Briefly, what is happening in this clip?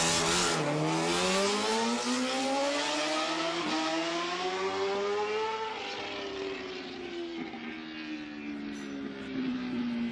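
Kawasaki ZX-RR MotoGP race bike's 800 cc inline-four engine.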